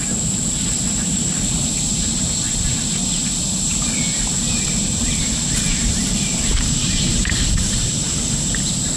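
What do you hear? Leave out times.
Outdoor summer ambience: a steady high-pitched insect drone over a low rumble.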